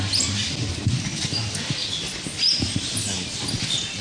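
People kneeling down on a stone floor: scattered soft knocks and shuffling, with the rustle of robes and a few short high chirps.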